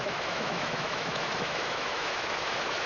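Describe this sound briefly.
Fast river water rushing steadily.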